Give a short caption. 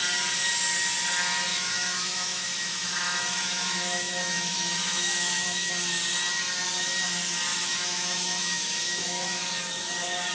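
Random orbital sanders and other workshop machinery running steadily on wood panels: a high whine over hiss.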